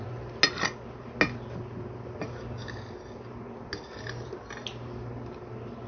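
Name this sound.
spoon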